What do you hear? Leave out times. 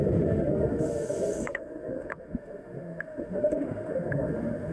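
Scuba diver's regulator breathing recorded underwater.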